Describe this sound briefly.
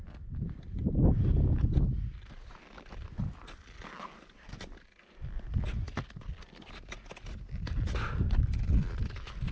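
Gusting wind on the camera microphone, rising and falling, with footsteps crunching in snow and ski-pole plants as a skier hikes up a ridge on foot.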